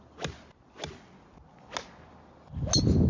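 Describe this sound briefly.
Golf clubs striking balls off the tee: five sharp cracks of club on ball.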